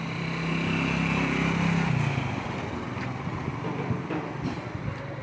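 A motorcycle-sidecar tricycle's engine passing close by: a steady hum that grows louder to about two seconds in, then drops in pitch and fades as it goes away.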